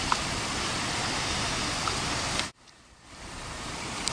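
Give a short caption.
Wind on an outdoor microphone: a steady rushing noise with a deep rumble.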